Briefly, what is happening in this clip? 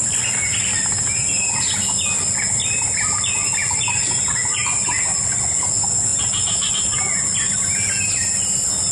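Forest ambience: a steady high-pitched insect drone with a thinner steady tone just below it, and many short bird chirps and calls scattered throughout.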